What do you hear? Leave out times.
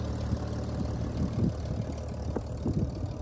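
Farmall 656 tractor's gasoline six-cylinder engine running steadily.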